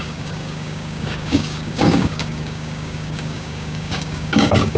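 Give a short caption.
Scattered scrapes and taps of a trowel working mortar and setting bricks.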